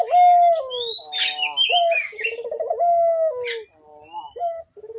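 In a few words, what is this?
dove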